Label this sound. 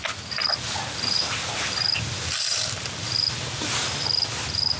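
insect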